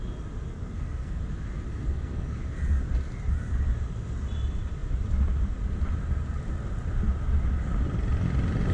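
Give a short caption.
Steady road traffic heard while riding a bicycle through city streets, under a heavy, uneven low rumble typical of wind buffeting the microphone at riding speed.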